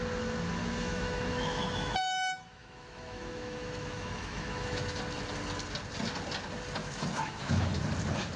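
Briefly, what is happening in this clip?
Heavy mining machinery at work as an electric rope shovel loads rock into a large haul truck.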